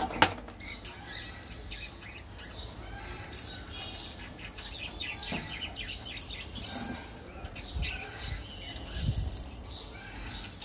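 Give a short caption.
Plastic wrapper of a chocolate-coated wafer bar crinkling and crackling as it is handled and torn open.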